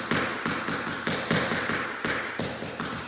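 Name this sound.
tap shoe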